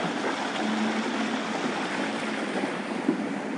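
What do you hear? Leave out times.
Water rushing and splashing steadily along the hull of a moving wooden boat.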